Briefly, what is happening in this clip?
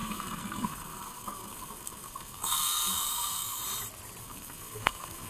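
Water rushing and splashing around a moving rigid inflatable boat, with louder surges of splash now and then.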